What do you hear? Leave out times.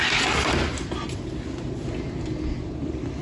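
Metal baking sheet being slid onto a wire oven rack.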